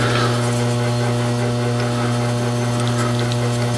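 Steady electrical mains hum with its overtones, and one faint click just after the start.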